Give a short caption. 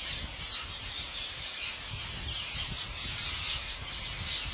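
A large flock of rose-ringed parakeets calling, with many shrill squawks overlapping without a break.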